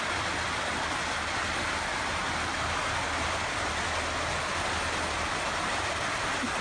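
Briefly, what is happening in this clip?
Shallow forest stream running over rocks and small cascades.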